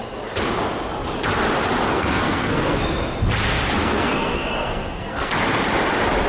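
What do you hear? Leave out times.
Squash rally.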